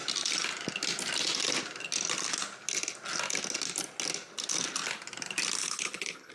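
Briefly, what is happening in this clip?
Marbles rolling and clattering through a clear plastic marble run: a quick string of sharp clicks and knocks as they drop and hit the tubes.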